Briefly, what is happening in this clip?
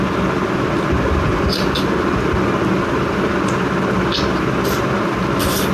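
A person eating rice by hand and chewing with the mouth full.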